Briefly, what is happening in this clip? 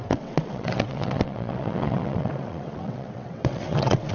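Aerial firework shells bursting in a continuous display, with sharp bangs coming close together.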